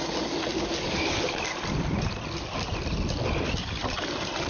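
PXtoys 9204E RC truck's 540 brushed electric motor and gear drive running as it drives over grass, a steady whine that wavers in pitch with the throttle.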